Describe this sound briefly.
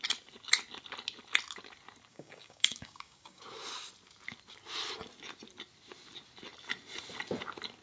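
Close-miked chewing of mouthfuls of a ciabatta breakfast sandwich: many small, irregular crunches and mouth clicks.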